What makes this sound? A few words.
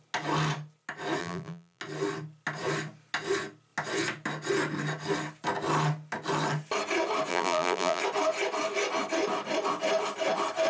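file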